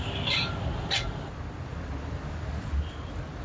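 Steady low rumble of road traffic, with two short hissy sounds about half a second and half a second in.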